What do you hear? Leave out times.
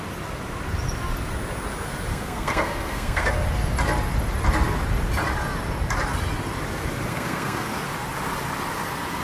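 City street traffic: cars and motorbikes passing.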